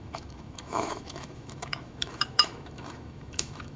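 Eating at the table: irregular light clicks and taps of utensils against bowls and dishes, with soft chewing between them.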